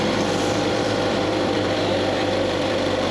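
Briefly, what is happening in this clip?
BMW GS Adventure motorcycle engine running under way over a steady rushing noise.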